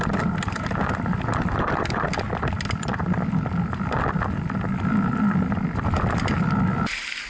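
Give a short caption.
Mountain bike riding down a dirt downhill trail: tyres rolling and crunching over dirt and gravel, with the bike rattling and clattering over bumps.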